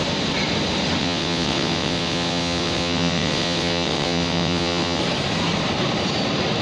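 Steady drone of industrial machinery: an even, unchanging noise with a low hum underneath.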